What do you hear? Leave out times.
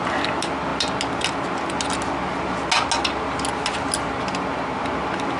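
Screwdriver and outlet receptacle clicking and clinking against metal while the bare ground wire is fastened to the receptacle's green ground screw.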